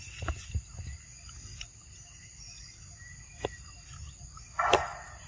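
Steady high-pitched insect chorus, with scattered soft ticks and clicks. About four and a half seconds in there is one short, loud scuffing noise.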